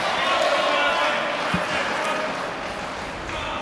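Murmur of many voices and general noise filling a large sports hall, with one faint knock a little before halfway.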